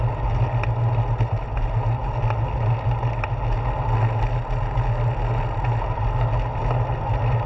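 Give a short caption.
Steady low rumble of wind and road vibration picked up by a handlebar-mounted GoPro Hero 4 on a bicycle rolling along a concrete path, with scattered sharp clicks and knocks.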